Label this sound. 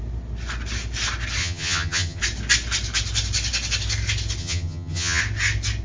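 paintbrush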